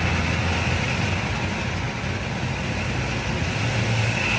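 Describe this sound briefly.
2024 Kia Sportage Hybrid's engine heard from the cabin with the windows down, over road and wind noise.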